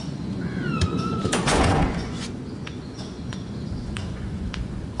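A door squeaking briefly on its hinge, followed by a short louder rush of noise, then a few faint ticks.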